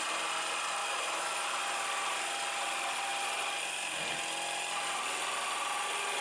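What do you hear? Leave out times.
A few soft handling knocks.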